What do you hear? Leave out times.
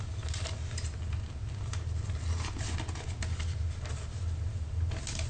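Scissors cutting wrapping paper close up, with the paper crackling and rustling: an irregular string of sharp snips and crinkles over a steady low hum.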